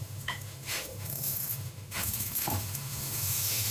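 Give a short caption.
Oil sizzling on a hot tawa under a paratha as it is brushed with oil, a few light knocks and scrapes of the brush first.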